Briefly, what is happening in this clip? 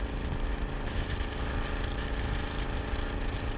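Motorcycle engine running steadily at cruising speed, with heavy wind buffeting on the microphone that is mounted on the moving bike.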